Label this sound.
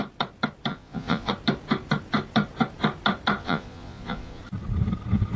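mallet and chisel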